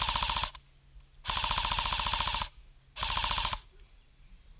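Airsoft electric rifle firing on full auto in three bursts: one that cuts off just under a second in, a longer one of about a second, and a short one about three seconds in. Each burst is a rapid, even rattle of shots.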